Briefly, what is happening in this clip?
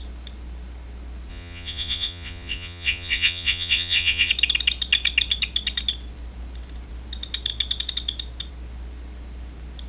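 Bat echolocation calls made audible by a Batseeker 4 bat detector.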